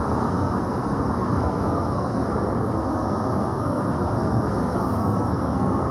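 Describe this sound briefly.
Steady low rushing noise.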